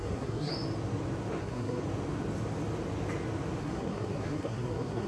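A steady loud low rumble throughout, with one short high chirp that rises and then falls about half a second in, from an African grey parrot.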